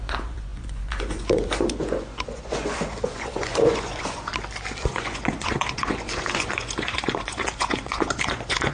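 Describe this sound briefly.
A dog licking and eating churu lickable paste treat off a wooden board: a rapid, irregular run of wet tongue smacks and mouth clicks.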